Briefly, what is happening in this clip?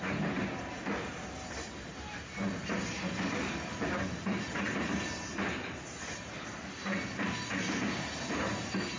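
A long string of covered hopper cars of a freight train rolling steadily past at close range, wheels clacking irregularly over the rail joints, with some faint wheel squeal.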